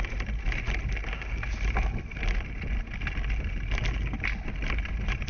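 Dog-scooter wheels rolling fast over a rough dirt trail, a steady rumble with frequent small rattles and clicks, and wind buffeting the microphone.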